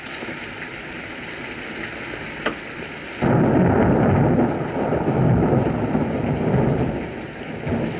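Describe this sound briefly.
Thunder over steady rain.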